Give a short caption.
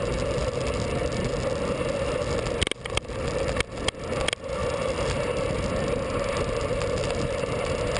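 Steady rush of wind and road noise on a moving action camera's microphone, cutting out briefly several times.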